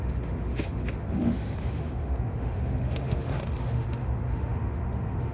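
Rustling and crackling of dry marsh brush with a few sharp clicks as a just-landed striped bass is dragged up through it, over a steady low rumble.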